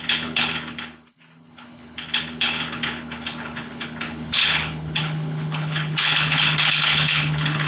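Small metal clicks and taps of washers and nuts being fitted onto bolts and turned hand-tight on the aluminium end bracket of a Granberg Alaskan chainsaw mill. The clicks come irregularly, sparse at first and in quick clusters over the second half, over a low steady hum.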